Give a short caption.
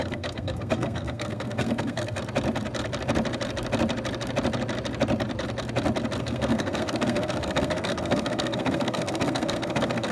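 Domestic sewing machine running steadily at speed, sewing down an appliqué edge with a stitch that alternates straight stitches along the edge with bites to the left.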